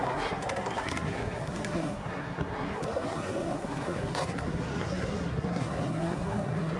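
A motorcycle engine idling steadily, with scattered clicks and knocks as the bike is handled.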